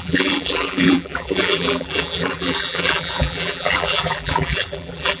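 Crisps being crunched and chewed by mouth, an irregular run of crackly crunches: Takis hot chili pepper and lime potato crisps.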